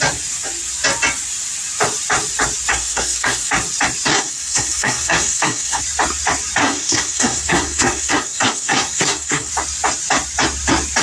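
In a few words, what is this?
frying pan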